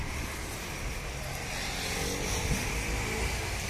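A motor vehicle engine running at a distance, growing slightly louder through the middle, over a low outdoor rumble.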